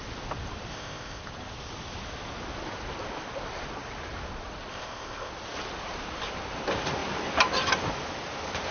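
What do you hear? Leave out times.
Wind and sea water rushing past a sailing catamaran running slowly under spinnaker, with wind buffeting the microphone as a low rumble.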